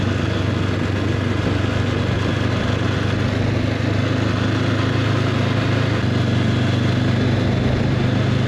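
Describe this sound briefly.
Honda CB500X motorcycle's parallel-twin engine running steadily while riding, with wind and road noise.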